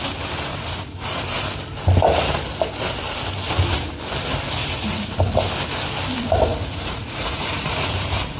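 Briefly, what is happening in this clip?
Food sizzling as it fries in a pan.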